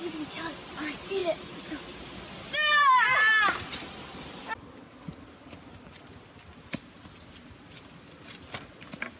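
An animal cry, loud and wavering, lasting about a second, about two and a half seconds in, after a few faint short calls. It falls quiet after that, with a few soft clicks.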